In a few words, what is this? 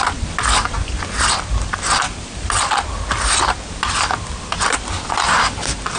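pet brush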